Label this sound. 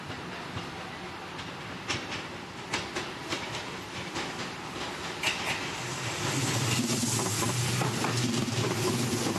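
electric train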